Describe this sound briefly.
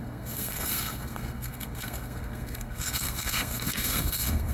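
Page of a small old book being turned: dry paper rustling in two short bursts.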